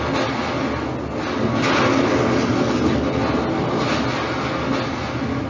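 Steady low mechanical rumble, like a train or heavy vehicles, from a documentary soundtrack, swelling slightly about one and a half seconds in.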